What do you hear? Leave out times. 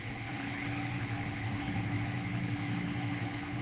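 Canal tour boat's engine running steadily underway, a low even drone over the wash of water and city background.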